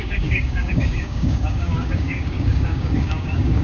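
Passenger train running, heard from inside the carriage: a heavy low rumble with a few short knocks.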